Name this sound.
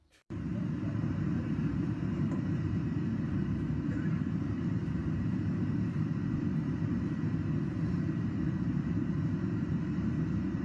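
airplane cabin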